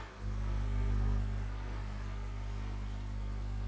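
Newman electromagnetic motor running with a steady low hum; it rises about half a second in, is loudest around a second in, then holds even.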